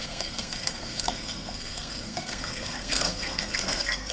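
Stainless-steel balloon whisk beating melted butter and powdered sugar in a glass bowl: a steady run of soft scraping with light clicks of the wires against the glass, a little louder between two and a half and three and a half seconds in.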